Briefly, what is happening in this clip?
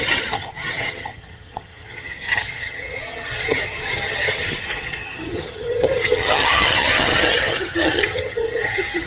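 Electric RC rock crawlers working over rock and dry leaves: a thin, high motor whine coming and going, with tires scraping and crunching on stone. Quiet voices come in now and then.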